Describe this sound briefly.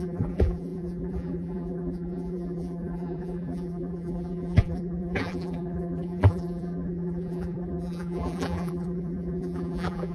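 Raw chicken strips being turned and pressed into a bowl of seasoned flour breading: a few soft knocks and faint rustles over a steady low hum.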